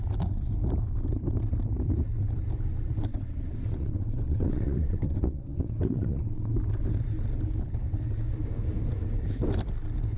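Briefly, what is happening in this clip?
Mountain bike descending a dirt singletrack fast: a steady heavy wind rumble on the camera microphone, with the knobby tyre running over the dirt and frequent short clicks and rattles from the bike over bumps.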